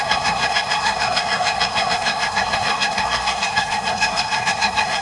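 Tormach PCNC 1100 CNC mill slotting aluminum with a 4-inch side milling cutter: a loud, steady cutting noise that pulses evenly several times a second, with ringing high tones over it.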